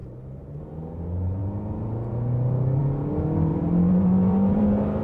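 2022 Toyota Corolla Cross's 2.0-litre naturally aspirated four-cylinder engine accelerating hard, heard from inside the cabin: the engine note climbs steadily in pitch and loudness, then levels off near the end.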